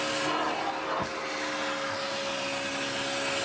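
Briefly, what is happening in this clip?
Kenmore 81414 bagged canister vacuum running at full suction as its nozzle is drawn over carpet: a steady motor whine with a constant tone over the rush of air.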